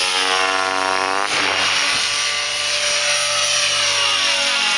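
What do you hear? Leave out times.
Electric RC helicopter, a Vibe E-8 with a Scorpion 4035 brushless motor, flying aerobatics: a steady high whine of motor and gears over the rotor blades' whoosh, its pitch sliding up and down again and again as it turns and passes.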